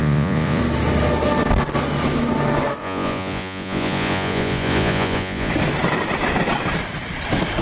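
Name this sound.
freight train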